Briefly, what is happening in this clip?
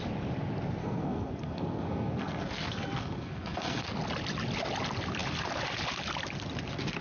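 Water splashing and sloshing at a fishing kayak, with wind on the microphone and a few sharp knocks.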